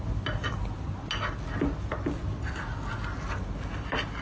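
Kitchen knife cutting through a baked chocolate cake in a glass baking dish, the blade clicking faintly against the glass a few times at irregular intervals.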